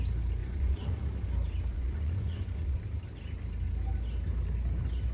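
Outdoor ambience: a steady low rumble with a bird's short falling chirps repeating every second or so.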